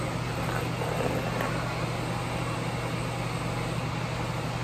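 A steady low background hum at an even level.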